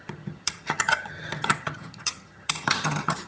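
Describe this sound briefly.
Metal screwdriver tip scraping and clicking inside a bathroom faucet's brass valve body as it pries at the brittle old rubber base seal; irregular small clicks and short scrapes.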